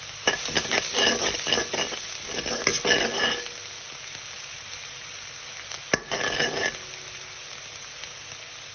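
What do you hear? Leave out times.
Finely chopped garlic sizzling in hot olive oil in a stainless steel wok.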